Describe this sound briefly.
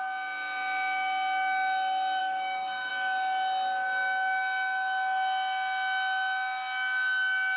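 Federal Signal 2001-130 single-tone rotating electromechanical outdoor warning siren sounding a steady alert tone. The pitch holds level while the loudness swells and dips as the horn turns.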